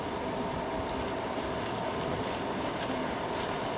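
Steady splashing of water polo players swimming in an outdoor pool, with a faint steady hum underneath.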